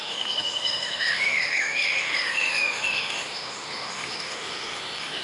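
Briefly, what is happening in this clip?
Dawn chorus of several songbirds.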